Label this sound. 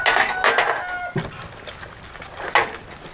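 rooster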